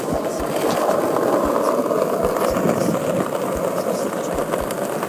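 Skateboard wheels rolling over brick paving: a steady, loud rumble with short low knocks every half second or so.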